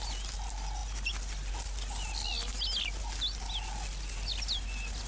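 Birds calling: short, high, whistled chirps scattered throughout, over soft low clucking calls repeated roughly once a second, with a steady low hum underneath.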